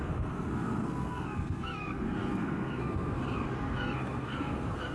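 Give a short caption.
Several gulls calling over and over in short, hooked notes, many calls overlapping, over a steady low rush of wind and surf.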